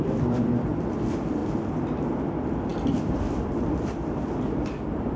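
Steady mechanical noise, as of machinery running, with a few light clinks of stainless steel latch parts being handled.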